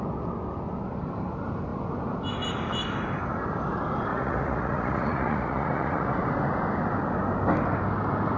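Steady road traffic noise from cars passing on the street, a continuous rumble that grows a little louder toward the end. A brief high-pitched squeal comes about two and a half seconds in.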